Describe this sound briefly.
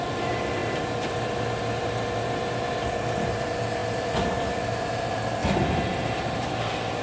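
Sheet-metal air duct production line running: a steady machine hum and whine.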